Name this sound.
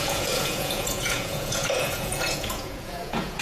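water pouring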